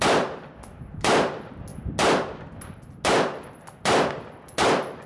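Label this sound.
rifle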